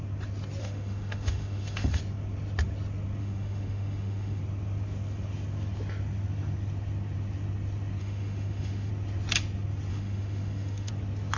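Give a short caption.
A steady low hum under scattered light clicks and knocks of plastic and metal parts of a printer fuser unit being handled.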